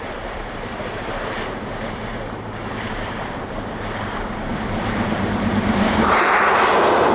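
A fin whale's blow, a loud rushing exhalation starting nearly six and a half seconds in, heard from a boat over the steady low hum of its engine and the wash of water.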